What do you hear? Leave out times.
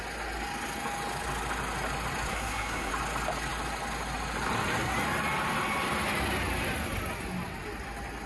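Diesel engine of a DAF CF530 tipper truck idling steadily.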